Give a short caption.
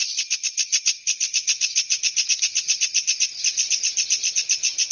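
Walang kecek bush cricket stridulating: a continuous, high-pitched trill of very rapid, evenly spaced pulses at a fast, tight tempo.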